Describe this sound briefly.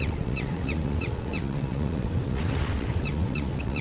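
Lakeside ambience.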